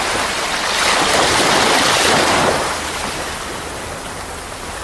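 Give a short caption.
Ocean waves washing in.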